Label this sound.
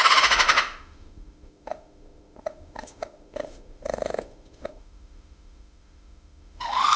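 ferret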